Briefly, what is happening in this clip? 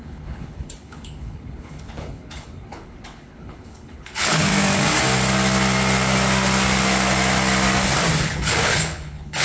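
Light clicks and handling knocks.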